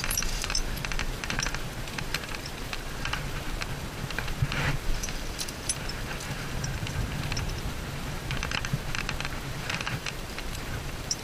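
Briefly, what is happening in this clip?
Light, scattered clicks and clinks of a climber's rack of karabiners and gear, mixed with brief scuffs of hands and rock shoes on the rock as the climber moves up.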